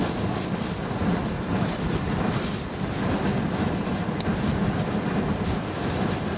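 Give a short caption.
Hurricane wind and heavy rain beating on a car, heard from inside the cabin: a loud, steady roar with the hiss of rain pulsing as gusts come through.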